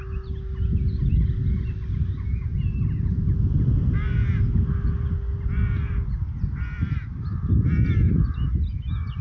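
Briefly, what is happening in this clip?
Wind buffeting the microphone.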